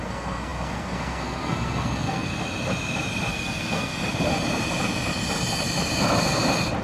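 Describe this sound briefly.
Achenseebahn rack-railway steam tank locomotive No. 4 approaching slowly and passing close, growing steadily louder.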